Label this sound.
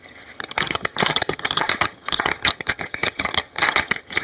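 fingernail scratching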